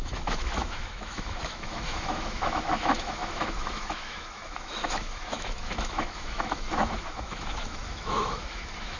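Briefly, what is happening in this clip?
Production Privée Shan No.5 mountain bike descending a rough dirt trail: tyres rolling over dirt and stones, with frequent knocks and rattles from the bike over bumps, and wind rumbling on the action camera's microphone.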